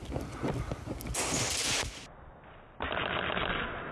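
Scattered sharp clicks and a short hissy rush, then about three seconds in a quick burst of full-auto airsoft rifle fire, a rapid string of shots lasting under a second.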